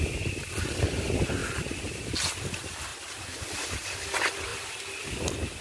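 Wind buffeting the microphone: a low rumble, strongest in the first half and easing later, with a faint steady high tone beneath and a couple of brief rustles.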